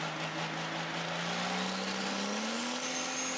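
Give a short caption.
Turbocharged diesel engine of a John Deere 4640 pro stock pulling tractor.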